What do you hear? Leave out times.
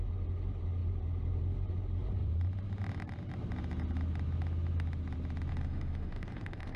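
Chevrolet S-10 pickup driving, heard from inside the cab: a steady engine and road drone that shifts in pitch a few times as the truck speeds up and slows down.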